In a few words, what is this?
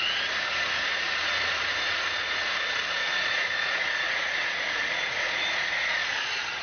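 reciprocating saw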